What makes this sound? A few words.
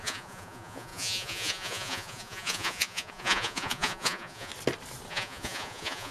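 paper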